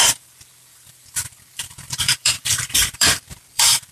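Metal spoon scraping and knocking against a small stainless steel saucepan while stirring a frying tomato-paste sauce. After a short pause near the start, a run of quick, irregular strokes.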